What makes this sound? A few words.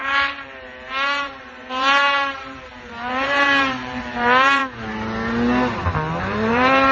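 snowmobile engine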